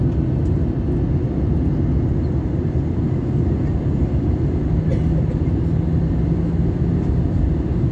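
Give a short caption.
Steady low cabin noise of an Airbus A320 in flight: engine and airflow noise heard from inside the passenger cabin, with a few faint clicks.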